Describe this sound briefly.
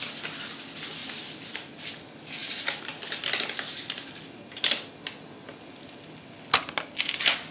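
A slime-powder sachet crinkling, torn open and shaken.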